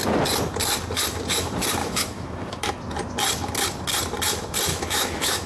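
Ratchet wrench clicking in quick repeated strokes, about three clicks a second, working the carburetor mounting nuts. The clicking comes in two runs with a short pause about halfway through.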